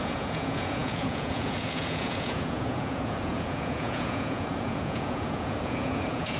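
Stick-welding arc of a 5/32-inch 7018 electrode at 170 amps crackling as the rod, laid along the joint, burns down by itself to its end; the crackle cuts off about two and a half seconds in. A steady low machine hum runs underneath, with a single click near the end.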